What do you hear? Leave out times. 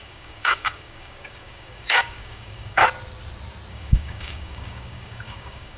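Wooden spatula stirring whole spices in hot oil in a nonstick kadai: a handful of short, sharp clicks and knocks against the pan.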